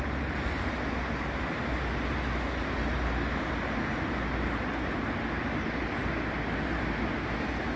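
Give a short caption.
Steady traffic noise from a busy multi-lane city avenue: a continuous hum of passing cars.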